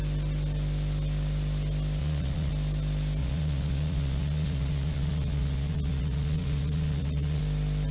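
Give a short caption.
Steady electrical hum and hiss from the recording itself, with no other sound: the noise floor of an old analogue video recording.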